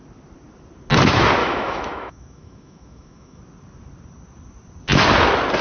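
Two shots from a Smith & Wesson 460 XVR revolver firing Hornady 225 grain FTX loads, about four seconds apart. Each is a sharp, very loud crack that rings off over about a second. A faint steady insect buzz runs between them.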